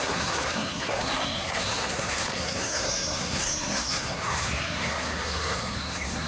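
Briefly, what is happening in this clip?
Songbirds chirping in repeated short falling phrases.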